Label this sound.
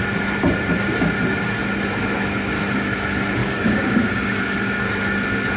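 motor hum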